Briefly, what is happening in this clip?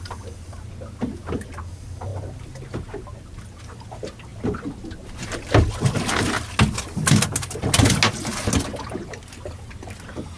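Honda 250 outboard idling with a low steady hum while a fish is reeled in.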